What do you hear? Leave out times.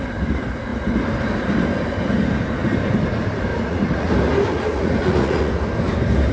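A Pacific National freight train hauled by NR-class diesel-electric locomotives.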